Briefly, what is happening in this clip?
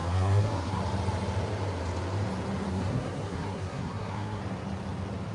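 Ambulance driving slowly past close by.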